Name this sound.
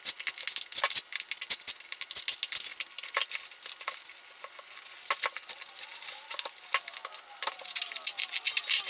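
cordless drill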